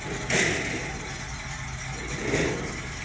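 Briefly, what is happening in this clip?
The 1957 Galileo Special's engine running steadily at idle as the car creeps along.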